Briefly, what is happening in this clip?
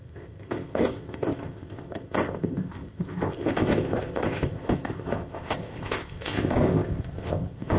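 Plastic fender liner being worked loose and pulled out of a pickup truck's front wheel well.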